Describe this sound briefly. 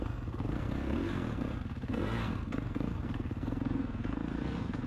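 Dirt bike engine running close to the microphone as it rides along a rough dirt trail, its revs rising and falling, with occasional short knocks.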